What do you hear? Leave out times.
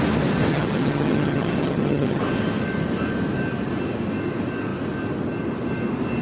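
Double-stack intermodal freight train's well cars rolling past.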